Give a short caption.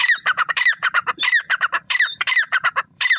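Grey francolin calling.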